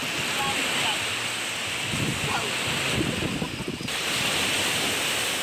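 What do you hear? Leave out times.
Steady wash of small waves on a sand beach, with wind noise on the microphone.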